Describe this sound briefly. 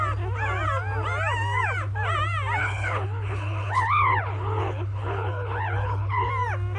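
A litter of newborn Labrador Retriever puppies whimpering and squealing together, many high, rising-and-falling cries overlapping without a break, over a steady low hum.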